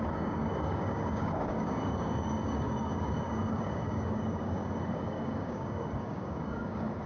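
Midland Metro CAF Urbos 3 electric tram passing close by on street track and pulling away, a continuous running noise with a few steady whining tones on top that fades slightly as it goes, with a single click about one and a half seconds in.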